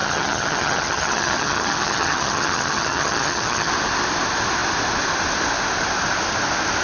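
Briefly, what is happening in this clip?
Small river waterfall: whitewater pouring steadily over rocky steps in a continuous, even rush.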